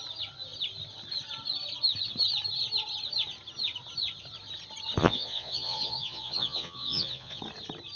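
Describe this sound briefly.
A large flock of newly arrived broiler chicks peeping continuously: a faint, dense chorus of many short, high, downward-sliding peeps.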